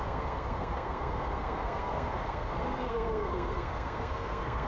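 Passenger train coach running along the rails, heard from its open door: a steady rumble and rush of wheel and running noise.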